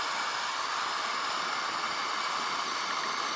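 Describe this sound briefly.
Steam hissing steadily from a coal-fired model locomotive's vertical boiler.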